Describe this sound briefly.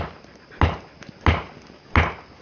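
Leafy branches rustling as they are piled and pressed down.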